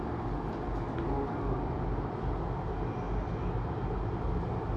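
Steady low background noise with no distinct events.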